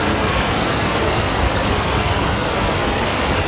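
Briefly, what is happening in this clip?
Waterfall and shallow rocky creek water rushing: a steady, even hiss of falling water with no change in level.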